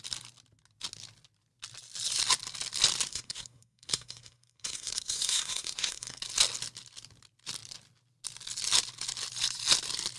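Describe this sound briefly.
Sports card pack wrappers being torn open by hand and crinkled.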